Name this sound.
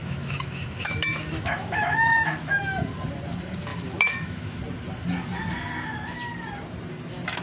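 rooster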